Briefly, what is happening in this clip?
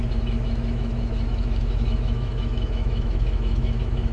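1966 Oldsmobile 98's 425 V8 idling steadily at the tailpipe.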